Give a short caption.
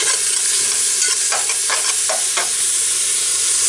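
Diced red onion, garlic and chili pastes (ají panca, ají amarillo) sizzling steadily in hot oil in a metal pot as the sofrito base fries.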